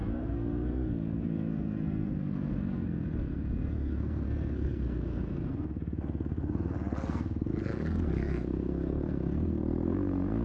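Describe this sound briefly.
Dirt bike engine recorded on board, revving up and down again and again as the throttle is worked, with rattling from the bike.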